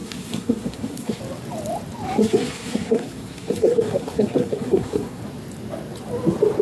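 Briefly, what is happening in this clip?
Chickens foraging at close range.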